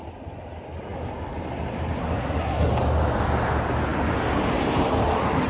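A car passing by on a road: an even hiss of tyres and engine that swells over about three seconds, holds, then fades near the end.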